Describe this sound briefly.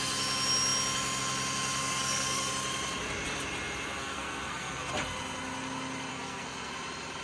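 Ram 5500's Cummins 6.7-litre inline-six diesel running steadily to power the truck's hydraulic crane while the boom is moved.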